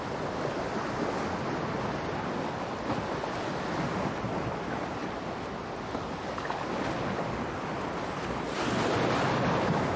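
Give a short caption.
Sea waves washing on a rocky shore, with wind buffeting the microphone.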